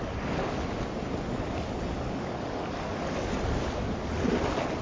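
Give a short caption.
Waves surging and breaking over jetty rocks, with wind buffeting the microphone.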